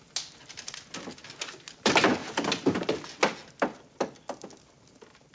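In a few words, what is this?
gunshot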